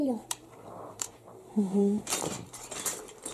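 Small plastic toy bricks clicking against each other and the wooden table, then, a little past halfway, a longer rustling clatter as a fabric storage basket is handled and set on the table.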